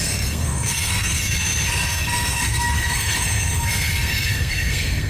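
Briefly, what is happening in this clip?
Norfolk Southern freight cars rolling past close by, with a steady low rumble of wheels on rail.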